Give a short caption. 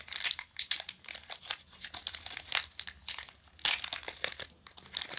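Foil trading-card booster pack wrapper crinkling and tearing as it is handled and ripped open by hand, in repeated bursts of crackling.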